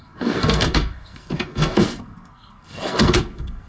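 Wooden kitchen cabinet drawers sliding open and shut on metal drawer slides, in three rounds of scraping each ending in a sharp knock as a drawer front bumps home.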